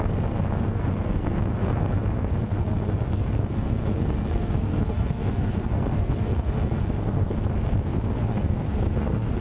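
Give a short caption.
A small multirotor drone's motors and propellers running in flight, a steady hum that holds its pitch.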